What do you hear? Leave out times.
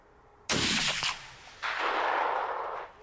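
A single rifle shot, sharp and sudden.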